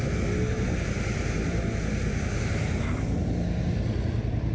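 ATV engine running steadily close by, a constant low drone with a hiss over it that eases slightly about three seconds in.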